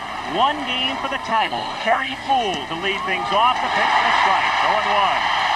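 Old TV baseball broadcast audio: a play-by-play announcer talking over a steady stadium crowd murmur, which swells a little in the second half as the pitch comes in.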